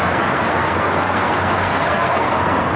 Paulista Avenue, Sao Paulo - São Paulo, Brazil - Av. Paulista
Paisagem Sonora da Avenida Paulista
Soundscape Paulista Avenue.
3 September, 21:30